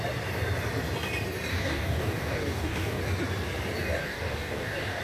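FEC intermodal freight train of flatcars carrying truck trailers rolling past at speed: a steady, heavy rumble of steel wheels on the rails.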